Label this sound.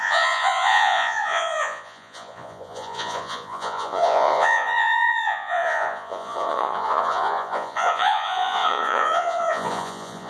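rooster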